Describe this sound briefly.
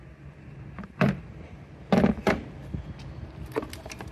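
Plastic wiring-harness connectors of a Mini Cooper's engine control module (DME) clicking and rattling as they are handled and unplugged, with a dozen or so sharp clicks scattered through.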